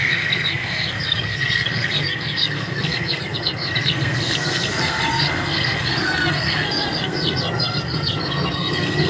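A crowd of baby chickens peeping together: many short, high, down-slurred peeps overlapping in a continuous chorus.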